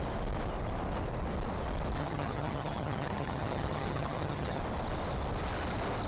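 Heavy wind buffeting on the microphone while riding: a loud, steady rumble with no clear engine note.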